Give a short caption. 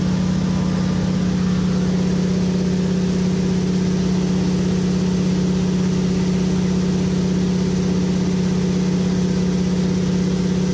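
Single-engine floatplane's piston engine and propeller droning steadily, heard from inside the cabin. The drone holds at one pitch.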